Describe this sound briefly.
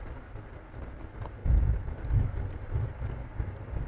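Close-miked eating sounds: chewing, and the wet squish and small clicks of fingers mixing rice with spicy sambal.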